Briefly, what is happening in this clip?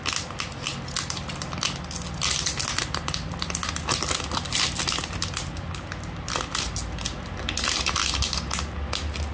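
Foil booster-pack wrapper of Pokémon cards crinkling and tearing as it is handled and opened by hand, a dense run of irregular crackles.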